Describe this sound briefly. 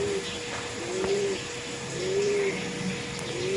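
A dove or pigeon cooing.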